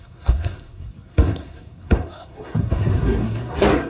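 Metal speed square and vinyl planks handled on the floor while a cut line is marked: four sharp knocks and taps, with a rougher scraping stretch in the last second or so.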